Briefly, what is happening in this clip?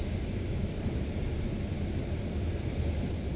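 ED4MK electric multiple unit running along the line, heard from inside the carriage: a steady low rumble of the wheels and running gear.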